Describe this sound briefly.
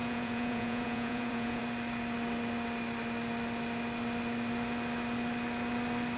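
Electric RC trainer plane's E-flite 450 brushless motor (860kv) spinning a 10x5 propeller, heard from the plane itself in flight: a steady buzzing drone over a hiss.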